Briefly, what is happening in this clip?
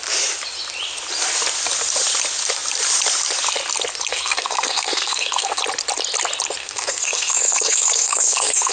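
Beagle puppy lapping water from a small stream in several bouts of quick wet laps, over the faint trickle of the stream.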